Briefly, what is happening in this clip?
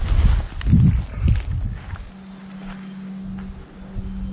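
Turkey calling.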